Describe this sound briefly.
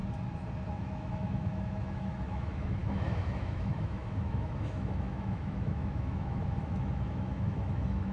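JR West 225-5100 series electric train with a Toshiba IGBT inverter running, heard from inside a motor car: a steady low rumble of wheels on rail.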